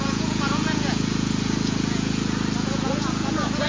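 High-voltage transmission tower and its power lines giving a steady, low electrical buzz, with faint distant voices underneath. The buzz cuts off abruptly just before the end.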